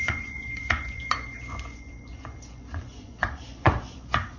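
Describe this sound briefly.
A plastic rice paddle tapping and scraping against a glass mixing bowl as clumped overnight rice is broken up, making irregular clicks and knocks.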